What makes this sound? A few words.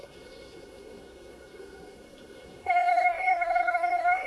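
train horn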